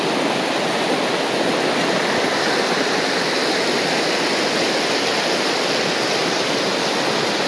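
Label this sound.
stream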